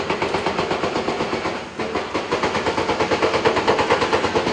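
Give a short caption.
Excavator-mounted hydraulic breaker hammering at stone masonry.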